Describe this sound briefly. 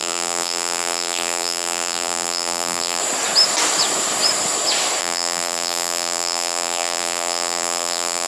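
Insects.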